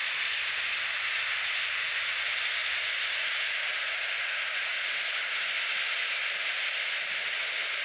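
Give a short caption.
Boeing 747-400F freighter's four jet engines spooling up in reverse thrust during the landing roll on a wet runway.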